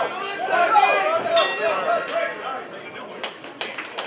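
Spectators shouting at a kickboxing bout, then a single ring bell strike about one and a half seconds in, marking the end of the round. Scattered claps start near the end.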